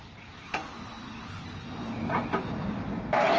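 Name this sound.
chop saw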